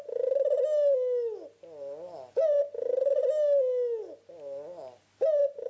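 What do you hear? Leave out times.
White Barbary dove (ringneck dove, 'puter') cooing in full voice.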